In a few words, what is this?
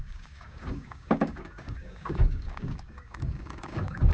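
thumps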